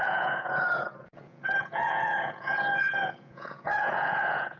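Rooster crowing: about four crows of roughly a second each, one after another.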